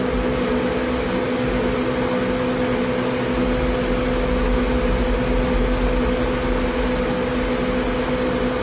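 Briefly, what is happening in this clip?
Steady machine hum at two pitches over a constant hiss.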